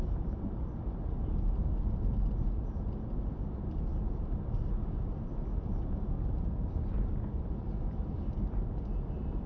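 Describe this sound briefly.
Steady low rumble of a car's road and engine noise, heard from inside the cabin while driving at a cruising speed.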